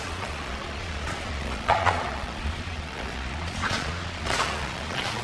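A few soft, scattered footsteps on a concrete floor over a faint, steady low hum of room noise.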